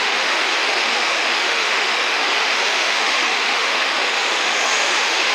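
Steady, even rushing noise at a constant level with no distinct events: outdoor background roar of the surroundings.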